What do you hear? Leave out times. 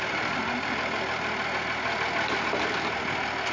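Farm tractor's engine running steadily at low speed.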